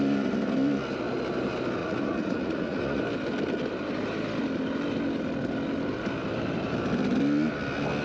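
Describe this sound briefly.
Off-road racing motorcycle engine revving up and down through the gears.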